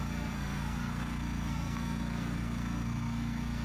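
A vehicle engine running steadily at a constant low pitch, with no change in speed.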